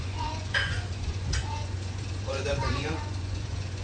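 Metal spoon and steel bowl clinking against a kadai of dal makhani as paneer is added and stirred in, two sharp clinks about a second apart, over a steady low hum.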